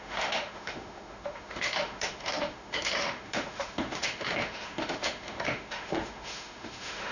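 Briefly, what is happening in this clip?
Metallic clinks and rattles from a MotoMaster two-and-a-half-ton hydraulic floor jack and its steel handle as the jack is set under a car's side rail.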